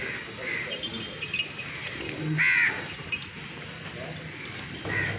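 A single loud animal call about two and a half seconds in, over the low background noise of a crowded goat pen, with a smaller sound near the end.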